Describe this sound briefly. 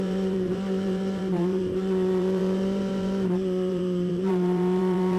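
Datsun 510 race car's engine heard from inside the cockpit, running hard in fifth gear under full throttle, its note climbing slowly as speed builds. The note dips briefly a few times along the way.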